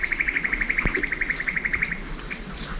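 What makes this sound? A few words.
animal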